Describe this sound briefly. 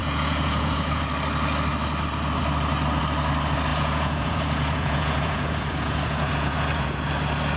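Cat Challenger MT865B tracked tractor's 510 hp Caterpillar C18 six-cylinder diesel running steadily under load as it pulls a 6.6 m Super Simba press disc cultivator through stubble.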